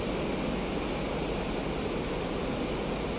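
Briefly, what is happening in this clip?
Steady din of a covered bus terminal: bus engines idling under the roof, with crowd chatter mixed in.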